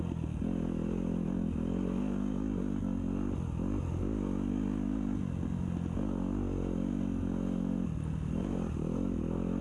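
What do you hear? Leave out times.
Dirt bike engine revving up and falling back again and again as the rider accelerates, shifts and backs off along a tight wooded trail, heard from on the bike, with rattling over the rough ground.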